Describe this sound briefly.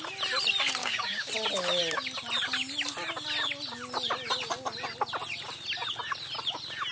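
Free-range chickens feeding: a constant stream of short, high chick peeps, with hens clucking lower underneath.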